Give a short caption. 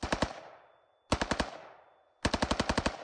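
Full-auto M16 rifle chambered in 7.62x39 with a 10.5-inch barrel, firing five short bursts. Each burst trails off in echo, and the last two are the longest.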